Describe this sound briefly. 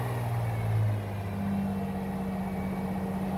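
Freshly rebuilt Ford 300 cubic-inch (4.9 L) inline-six engine running.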